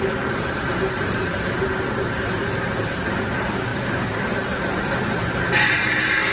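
Automatic two-head slab polishing machine running, its heads grinding over an artificial marble sheet with a steady mechanical hum. Near the end a brighter hiss suddenly joins in.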